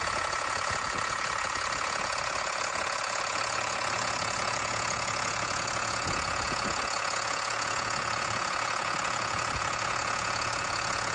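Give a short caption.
Diesel engine of a 2004 International box truck idling steadily, heard close up in the open engine bay.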